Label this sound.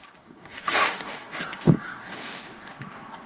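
crow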